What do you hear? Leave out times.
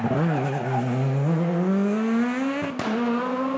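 Rally car engine passing at speed.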